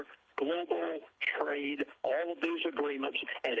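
Speech only: a man talking continuously, with narrow, radio-like sound.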